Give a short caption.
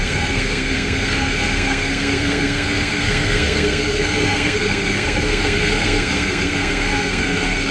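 Snowmobile engine running steadily at cruising speed, its pitch wavering slightly, over a constant rush of noise.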